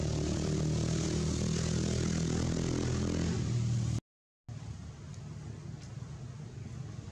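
A motor vehicle engine running steadily and loudly with a slightly wavering pitch. The sound cuts out for about half a second about four seconds in, then a quieter, lower engine hum carries on.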